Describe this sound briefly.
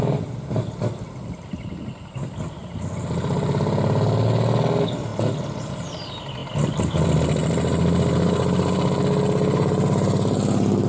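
Diesel engines of decorated trucks fitted with split exhaust manifolds (mani-wari), running loud and revving as the trucks drive off one after another.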